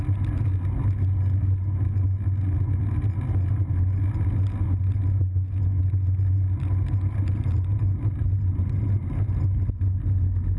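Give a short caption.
Steady loud low rumble of a bicycle rolling along a wet paved path, heard through a GoPro Hero 2 clamped to the seat post in its housing: tyre, road-vibration and wind noise.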